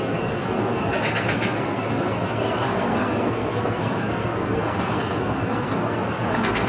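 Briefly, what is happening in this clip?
Small birds chirping a few times over a steady harbour background noise.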